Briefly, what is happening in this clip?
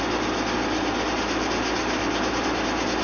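A worn, fine sanding sponge rubbed by hand over the lacquered hardwood tote of a Stanley bench plane, a steady scuffing that levels the built-up lacquer coats short of smooth.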